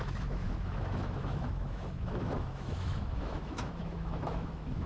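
Small boat's outboard motor idling with a steady low hum, with wind buffeting the microphone in gusts.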